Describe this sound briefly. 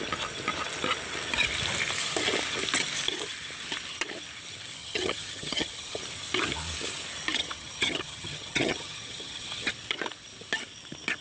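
Vegetables sizzling as they are stir-fried in a metal wok, a metal spatula scraping and clicking against the pan many times as it turns them.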